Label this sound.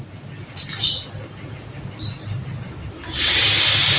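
vape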